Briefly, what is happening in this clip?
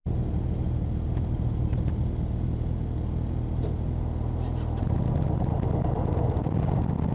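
Motorcycle engine running, heard from a camera on the bike.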